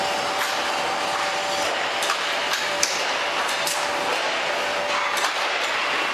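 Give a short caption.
CNC angle steel punching line running: a loud, steady machine noise with a steady whine that cuts in and out, and several sharp metallic knocks at irregular moments.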